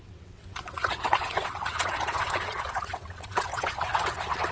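Water splashing and sloshing in a plastic basin as a small plastic toy car is swished and scrubbed by hand under the water, starting about a second in.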